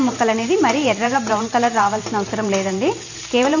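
A steel spoon stirs onions and green chillies frying in oil in a non-stick kadai. The spoon scrapes the pan in quick repeated strokes, squeaking up and down in pitch over a light sizzle.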